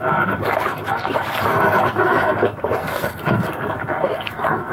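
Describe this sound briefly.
Kayak paddle strokes and water splashing around the hull.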